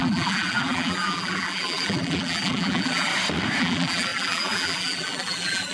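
The jet engine of the Flash Fire jet truck running at high power: a dense roar with a steady high whine, and uneven low rumbles pulsing under it. Near the end the whine starts to fall in pitch.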